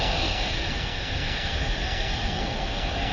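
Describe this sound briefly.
Small waves breaking and washing up a sandy beach.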